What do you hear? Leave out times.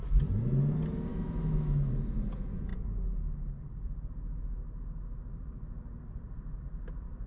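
Lexus LC500's naturally aspirated 5.0-litre V8 starting.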